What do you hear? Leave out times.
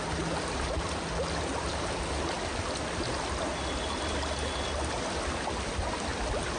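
Shallow stream running over a rocky riffle: a steady rush and ripple of flowing water.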